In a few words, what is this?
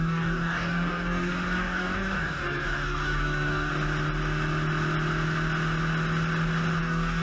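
race car engine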